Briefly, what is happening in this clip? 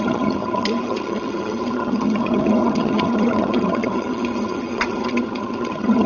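Scuba regulator breathing underwater.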